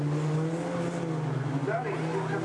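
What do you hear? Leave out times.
Engines of several small racing cars running at speed around an oval track, their notes holding and slowly shifting in pitch as the cars pass. Spectators' voices sound over the engines.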